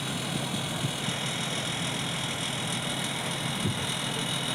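Heavy recovery truck engines running steadily at idle, an even drone.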